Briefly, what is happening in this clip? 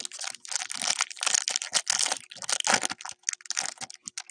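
Foil wrapper of a Topps Chrome trading-card pack being torn open and crinkled.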